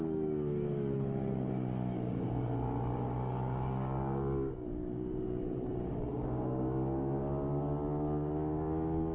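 Mini motorcycle's small engine running hard, heard from on board: its pitch sags slightly through a corner, drops abruptly about halfway through, then climbs steadily as the bike accelerates.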